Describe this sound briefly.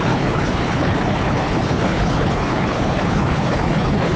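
Steady vehicle noise: an even rush with a low hum underneath, unchanging throughout.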